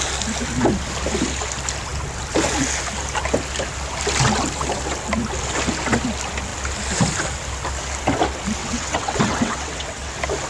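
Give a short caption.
Wind buffeting the microphone over choppy saltwater, with small waves slapping irregularly and a low steady rumble.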